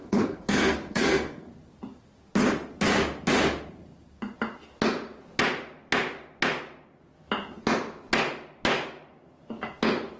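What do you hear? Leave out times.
Steel-headed Japanese hammer tapping the two members of a wooden halving joint down into each other, driving the joint together.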